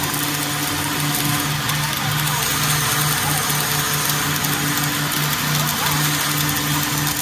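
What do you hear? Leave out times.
Stick welding on a crack in a truck front axle: the electrode arc crackles and sputters steadily over a steady low hum.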